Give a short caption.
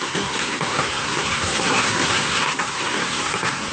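Hailstorm: heavy rain with hailstones striking the ground and nearby surfaces, a steady hiss packed with many sharp clicks and taps of individual stones.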